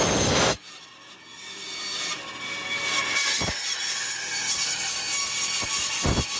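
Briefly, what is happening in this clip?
Porter-Cable floor bandsaw with a carbide-tipped blade cutting through a thick 4x6 pressure-treated post, a steady rasping cut that grows louder as the blade bites deeper.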